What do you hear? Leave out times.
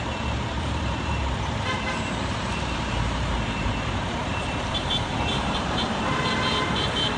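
Heavy International box truck's diesel engine running as the truck reverses.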